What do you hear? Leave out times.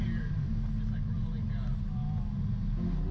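Honda VTEC engine of a Rotrex-supercharged Mini Cooper accelerating hard, loud inside the cabin, with heavy drivetrain and road noise.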